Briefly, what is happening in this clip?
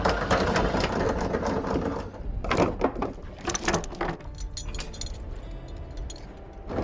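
Electric anchor windlass hauling in the anchor chain, the chain clattering and clanking.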